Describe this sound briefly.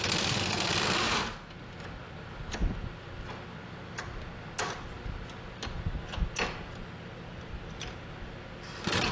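A power wrench running a steering rack mounting nut off in bursts.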